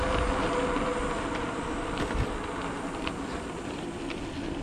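Bicycle coasting downhill on a concrete path: wind rumbling on the microphone over steady tyre noise, with a faint hum and a few light ticks and rattles from the bike.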